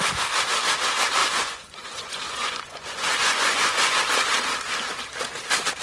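Hands rinsing and stirring rocks and gravel in a bucket of water under a half-inch classifier screen: water sloshing with stones grating and clinking, in two long bouts.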